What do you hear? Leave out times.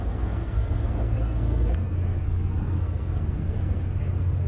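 Tour ferry's engine running with a steady low drone, heard from on board along with wind and water noise.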